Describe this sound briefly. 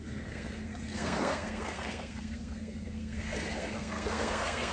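Small waves of a calm sea breaking gently on a pebble beach.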